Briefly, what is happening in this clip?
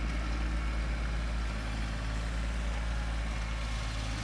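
Kubota tractor's diesel engine running steadily while pushing dirt, its note swelling and easing a little, with a few faint clanks.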